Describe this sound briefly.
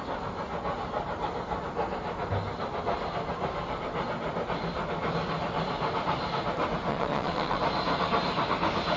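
Steam locomotive approaching with a train, its rhythmic exhaust beats growing steadily louder as it nears.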